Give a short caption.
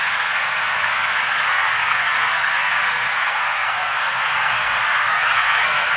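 Steady road traffic noise from dense, slow-moving rush-hour traffic, mostly motorcycles with cars and buses among them.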